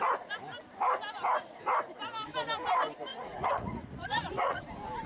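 A dog barking repeatedly, about nine sharp barks spread over six seconds, with higher yips between them.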